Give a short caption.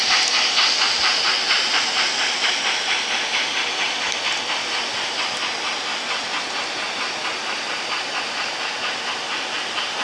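Loksound DCC sound decoder in an N-scale C&NW 2-8-2 Mikado steam locomotive playing a steady, rhythmic steam chuff through its small onboard speaker as the train runs.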